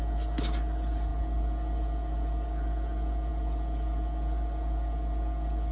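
Steady low electrical hum, with a faint steady higher tone above it and a faint click about half a second in.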